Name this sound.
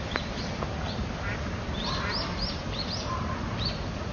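bird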